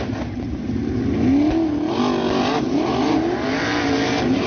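360 sprint car V8 engines rolling past in a slow pack, their engine notes rising and falling in pitch, several cars at once.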